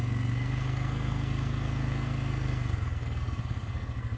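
Polaris Sportsman X2 ATV engine running as the quad drives forward along a dirt trail. It runs steadily for about three seconds, then drops to a slower, pulsing beat.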